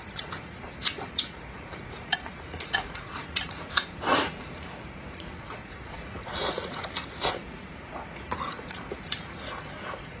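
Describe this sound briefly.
Close-miked eating sounds: noodles being slurped, bitten and chewed in irregular bursts, with occasional clicks of chopsticks against the bowl.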